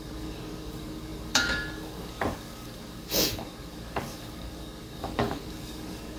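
Silicone spatula knocking and scraping against a stainless steel mixing bowl as flour is worked into soft bread dough: about five short knocks roughly a second apart, a couple with a brief metallic ring.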